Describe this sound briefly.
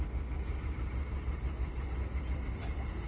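Crane lifting a diesel engine block.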